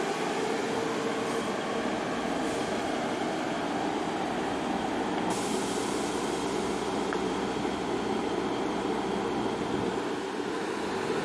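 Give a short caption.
Diesel multiple unit train running into a station: a steady rumble.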